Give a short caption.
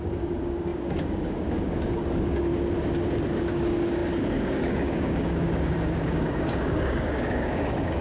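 Class 37 diesel locomotive D6700.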